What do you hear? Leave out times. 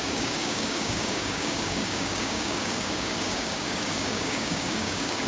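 Flamingos honking a handful of short calls over the steady splash of a waterfall into their pond. Afterwards comes a steady outdoor hiss.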